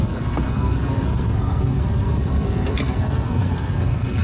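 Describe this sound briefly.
Steady low rumble of street traffic, with scattered sharp clicks and clinks of utensils against metal pots as a vendor fills a baguette sandwich.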